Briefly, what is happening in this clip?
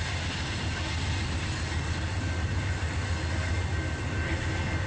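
Amtrak passenger coaches rolling past close by: a steady rumble of wheels on rail over a strong low hum, with thin, steady high-pitched wheel squeal tones.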